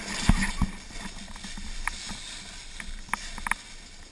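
Skis swishing through deep powder snow, with scattered sharp knocks and clicks; the loudest is a thump about half a second in.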